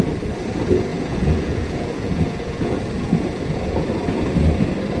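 Electric commuter train of the Tobu Isesaki Line rolling through a level crossing: a steady rumble of wheels on rails with uneven clacks.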